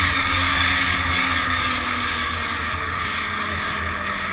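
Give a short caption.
Snowmobile engine running under way, its pitch rising and falling as the throttle opens and eases off.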